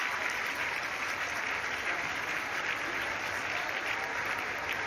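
Large audience applauding: a steady, dense wash of clapping.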